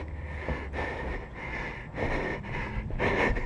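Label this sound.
breathing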